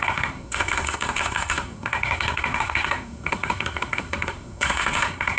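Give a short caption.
Fast typing on a K87 tenkeyless mechanical keyboard fitted with Gateron KS3 Black linear switches and PBT dye-sub OEM-profile keycaps.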